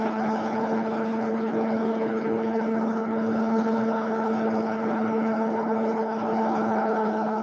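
Rescue hovercraft running at steady throttle: its engine and fan give a constant drone that holds one pitch throughout.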